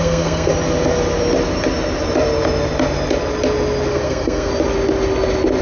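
Homemade white glue-and-foam slime being kneaded and squeezed between the hands, giving short sticky clicks and pops about two or three times a second. The slime is still slightly sticky on the hands.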